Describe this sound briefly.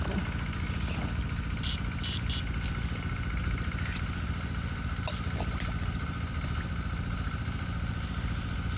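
A small engine runs steadily at an even speed throughout.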